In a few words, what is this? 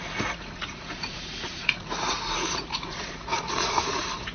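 slurping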